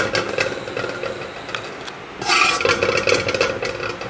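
Metal spoon scraping and stirring caramelising sugar in a metal pot, in two spells of rapid scraping about a second long each, the first at the start and the second about two and a half seconds in, with quieter scraping between.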